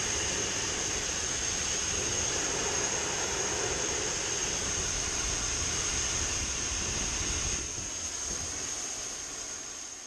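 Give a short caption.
Large cutting torch burning with a steady hissing roar and a thin high whistle over it.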